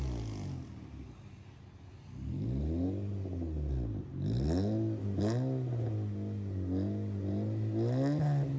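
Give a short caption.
Honda City's four-cylinder engine revved again and again through a free-flow muffler, the exhaust note rising and falling in quick blips.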